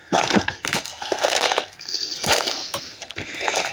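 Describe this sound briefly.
Footsteps crunching and rustling through dry fallen leaves and twigs on the woodland floor, in an irregular walking rhythm.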